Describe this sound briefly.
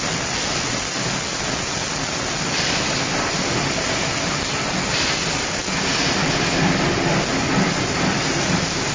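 Automatic square-tube bending machine, driven by hydraulics and pneumatics, running: loud steady mechanical noise with a constant high hiss and a few short clicks as it works.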